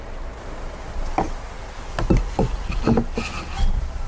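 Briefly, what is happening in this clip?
An aluminium mug knocked and set down on a wooden board.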